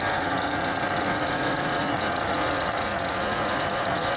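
Small outboard motor running steadily at cruising speed, a continuous fast rattling tick over a steady engine note.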